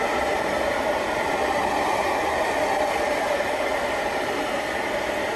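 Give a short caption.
Rebuilt Merchant Navy class steam locomotive 35018 British India Line passing close by with its train.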